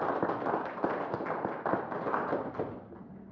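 Congregation applauding, a dense patter of many hands clapping that dies away about three seconds in.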